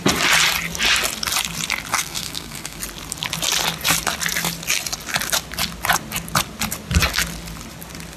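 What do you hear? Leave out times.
Fluffy slime made with shaving foam, PVA glue and a Persil activator, kneaded, squeezed and stretched by hand, giving a run of quick, irregular faint crackles.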